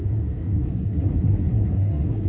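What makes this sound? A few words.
airliner cabin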